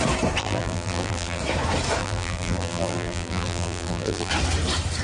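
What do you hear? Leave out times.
French bulldog puppies play-fighting: claws clicking and scrabbling on a tile floor.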